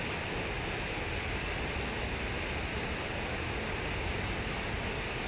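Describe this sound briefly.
Water pouring from the square concrete spouts of a large fountain and splashing into its pool: a steady rush of falling water that holds the same level throughout.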